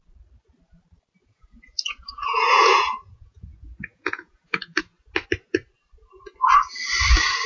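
Two breathy exhales close to a microphone, with a run of short sharp clicks between them and another click and breath near the end.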